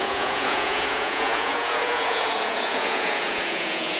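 A pack of stock cars' V8 engines running at racing speed, a loud steady drone from many engines at once, its pitch rising slightly and then easing off as the field goes by.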